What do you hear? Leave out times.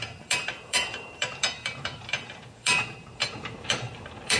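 Arbor nut being twisted off a Ryobi 10-inch table saw's arbor by hand: a quiet, irregular run of sharp metallic clicks, some with a brief ring.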